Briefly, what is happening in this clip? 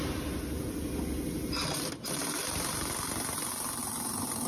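A steel U-bolt on the truck's front spring being cut off.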